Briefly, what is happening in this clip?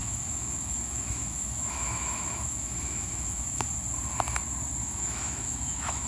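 Steady high-pitched insect chorus, like crickets trilling, over a low rumble, with a few sharp clicks.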